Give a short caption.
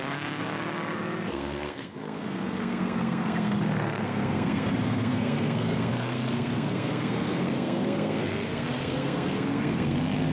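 Classic racing motorcycles of the over-350 cc class, built up to 1970, racing past one after another through a bend. The engines rev up and down and their pitch rises and falls as each bike goes by, with several bikes sounding at once at times.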